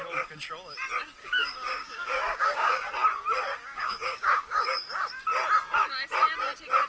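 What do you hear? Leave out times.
A pack of harnessed sled dogs (huskies) barking and yipping together in a continuous, overlapping chorus. These are teams staked out on their gang lines, waiting to run.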